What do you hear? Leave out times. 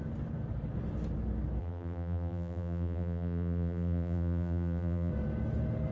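Steady low rumble of a moving vehicle heard from inside.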